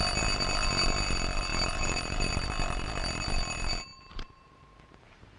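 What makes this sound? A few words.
school bell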